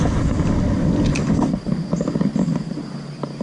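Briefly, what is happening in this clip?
Spinning rod cast and spinning reel cranked to bring in a spinner lure.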